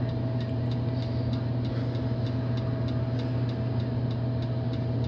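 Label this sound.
room hum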